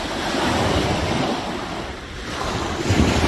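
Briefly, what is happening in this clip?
Sea waves washing onto the shore.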